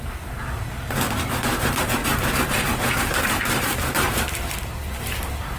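Dry duck feed of rice bran, rice and concentrate being stirred and scraped by hand in a plastic basin: a dense gritty rustle of many small scratches, starting about a second in and stopping about three seconds later.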